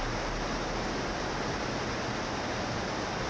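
Steady, even hiss of room tone and microphone noise, with no distinct sounds.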